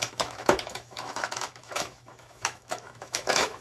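Cardboard advent calendar compartment being pried open and the item inside pulled out: an irregular run of crackles, taps and rustles of card, the sharpest about two-thirds of a second in and near the end.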